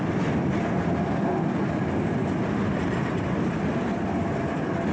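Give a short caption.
Freight train of tank wagons rolling past close by, with a steady rumble of steel wheels on the rails.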